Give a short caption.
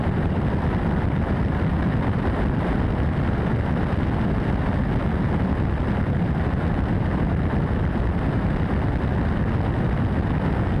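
MD600N helicopter in flight: a steady turbine and rotor noise, heard with wind on the microphone.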